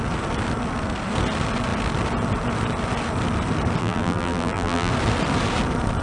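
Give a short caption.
Walkera TALI H500 hexacopter's electric rotors humming steadily, heard through its onboard camera, with wind noise on the microphone.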